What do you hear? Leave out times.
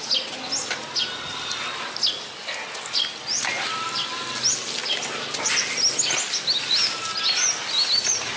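Small birds chirping over and over in short, high, falling chirps. Underneath is the soft rustle and occasional scrape of hands working grated cassava in a stainless steel bowl.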